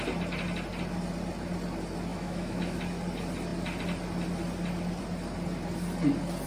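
Whiteboard marker writing, faint short strokes on the board, over a steady low hum in the room. A short low sound stands out about six seconds in.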